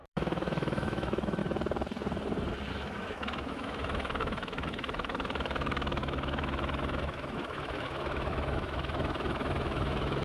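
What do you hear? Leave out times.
Helicopter flying close by, with the fast steady beat of its main rotor and the high whine of its turbine.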